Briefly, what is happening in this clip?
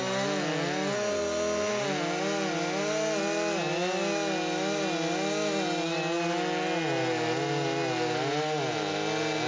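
Two big two-stroke chainsaws, a Stihl MS 881 and a Holzfforma G660, running at full throttle through an oak log, their engine pitch dipping and recovering as the chains bite.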